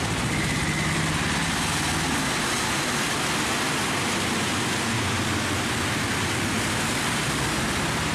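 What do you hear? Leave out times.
Heavy diesel trucks passing one after another on a wet road, with a steady hiss of tyres through the water.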